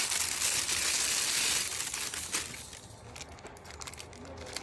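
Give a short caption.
Packing being handled: foam packing peanuts and cardboard rustling as hands dig through a shipping box.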